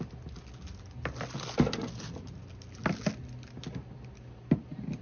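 Goods being handled at a shop checkout counter: a stretch of rustling about a second in, and several sharp knocks, the loudest near two seconds and near the end.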